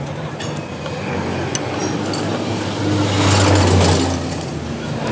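A motor vehicle passing by: its low engine hum and road noise swell to a peak about three and a half seconds in, then fade away. Earlier there are a few faint clicks from the socket being worked on the motorcycle's oil drain bolt.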